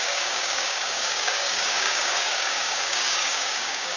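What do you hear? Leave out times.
Food dropped into hot cooking oil in an aluminium pot, setting off a loud, steady sizzle. It starts suddenly and slowly eases off.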